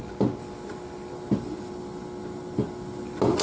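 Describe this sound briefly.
Restored Philco tube radio switched on, its speaker giving a faint steady hum with scattered clicks.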